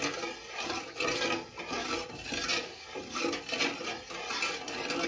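A metal spoon stirring sugar into water in a metal pot: rhythmic sloshing and scraping against the pot, about two strokes a second, as the sugar dissolves.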